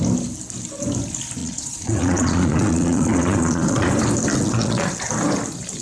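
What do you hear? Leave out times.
Fish pieces deep-frying in hot oil in a kadai, a steady bubbling sizzle. Louder, lower spells of noise come and go as a slotted steel spoon stirs and turns the fish.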